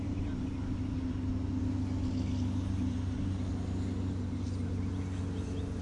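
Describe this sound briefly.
A motor running steadily with a low, even hum.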